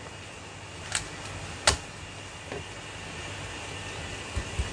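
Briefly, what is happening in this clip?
Chinese cleaver chopping cooked goose on a thick wooden chopping block.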